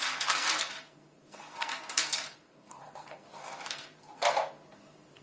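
Dry kibble being poured from a small cup into the plastic tray of an automatic pet feeder, rattling in three pourings, with a short sharp knock about four and a half seconds in.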